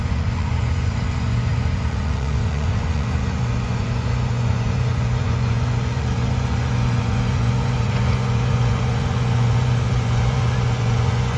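Vintage John Deere tractor engine running hard under load, pulling a weight-transfer sled, its note steady. Near the end the engine's pitch drops and the sound eases off.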